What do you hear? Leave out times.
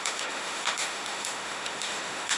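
Metal circular knitting needles clicking and tapping against each other as stitches are knitted: light, irregular clicks, a dozen or so, over a faint steady hiss.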